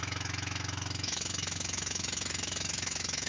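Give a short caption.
Motorized outrigger boat's engine running steadily under way.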